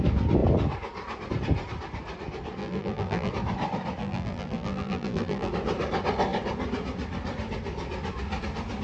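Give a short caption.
A heritage railway train running along the line in the distance, slowly drawing nearer. Low gusts of wind buffet the microphone several times, and these are the loudest sounds.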